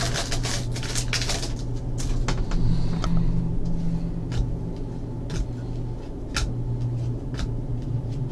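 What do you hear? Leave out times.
Trading cards handled and flicked through with light clicks.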